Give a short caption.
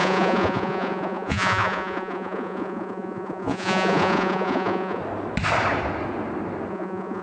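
Mad Jester 3-inch nine-shot fireworks cake firing shot after shot.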